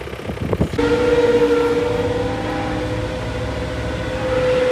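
A Multihog compact tractor running, heard from inside its cab: a steady whining drone with a held tone, rising slightly near the end. It starts about a second in, after a brief rougher rumble.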